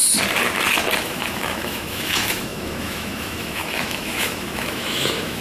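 Hands folding a sheet of nori over sushi rice on plastic wrap: a short crisp rustle at the start, then faint scattered crackles and ticks of the seaweed sheet and wrap being handled.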